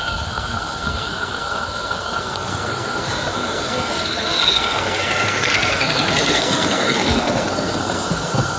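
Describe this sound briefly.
Small live steam garden-railway locomotive running slowly, with a fast, even exhaust beat over a steady hiss and a couple of sharp clicks from the running gear and track.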